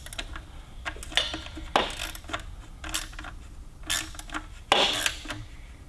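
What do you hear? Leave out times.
Small hand ratchet clicking in irregular runs with metal clinks, as the cover screws on a GM HEI distributor cap are driven in after a coil change.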